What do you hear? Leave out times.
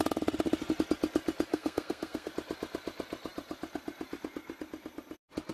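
Bajaj Pulsar 150's single-cylinder engine running through a beer can wired over its silencer tip, a rapid pulsing exhaust note blipped several times.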